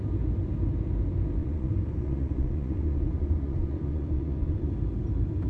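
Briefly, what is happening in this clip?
Steady rumble of an airliner's engines and rushing air heard inside the passenger cabin during the descent to land, even throughout with a few faint steady tones above the deep noise.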